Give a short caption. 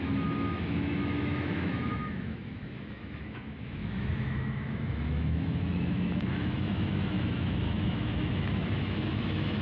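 Kalmar reach stacker's diesel engine running and revving up and down while it handles a tank container on a freight wagon.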